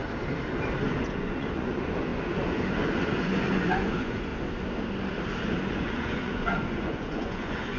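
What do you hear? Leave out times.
Electric multiple unit train running past close by along the station platform.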